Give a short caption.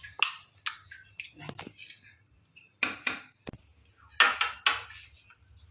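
A metal spoon clinking and scraping against a small glass bowl while stirring cornflour slurry: a series of irregular sharp clinks, several in quick pairs.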